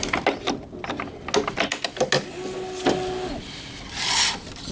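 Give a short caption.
Nylon tennis string being woven through the main strings of a racquet and pulled through by hand.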